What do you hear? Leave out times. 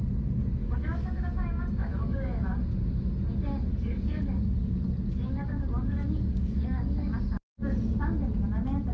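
A steady low rumble inside a moving ropeway gondola cabin, with people's voices talking over it throughout.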